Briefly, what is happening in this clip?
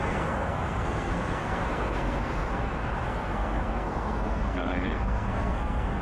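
Road traffic at a busy intersection.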